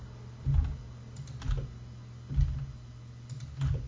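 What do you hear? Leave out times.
Clicks of a computer keyboard and mouse, a dozen or so single presses at uneven intervals, over a steady low hum.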